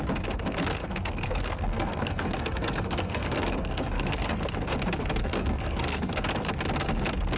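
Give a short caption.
Heavy storm rain pelting a car's roof and windscreen, a dense unbroken drumming heard from inside the cabin, with a strong low rumble underneath.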